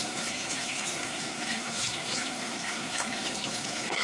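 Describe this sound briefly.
Kitchen prep sounds.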